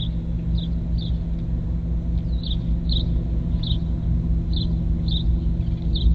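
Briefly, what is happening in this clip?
House sparrows chirping: short, high single chirps at irregular intervals, some in quick pairs, over a steady low hum.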